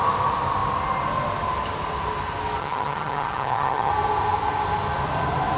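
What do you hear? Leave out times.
Spooky ambient drone.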